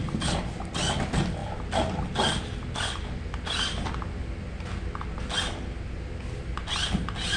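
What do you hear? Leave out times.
Battery-powered toy remote-control monster truck's small electric motor and gears whining in many short throttle blips, with a few longer runs where the whine rises and falls in pitch as it drives. Its tyres rumble against a cardboard box as it climbs onto it.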